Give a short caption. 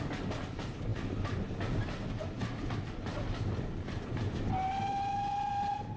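Train hauled by GWR 4575 Class 2-6-2T steam locomotive no. 5526 running along, heard from a coach window, with a steady rumble and a clickety-clack of wheels over the rails.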